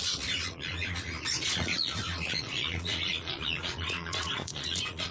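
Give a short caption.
Several blue budgerigars chirping and chattering in irregular bursts, with short sharp calls, some much louder, scattered throughout.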